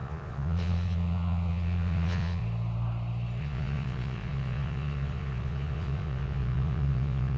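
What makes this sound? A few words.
engine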